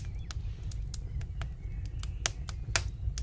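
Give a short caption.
Irregular sharp clicks and taps of wooden skewers and hands against a bamboo cutting board as raw chicken and pepper pieces are pushed onto the skewers, over a steady low hum.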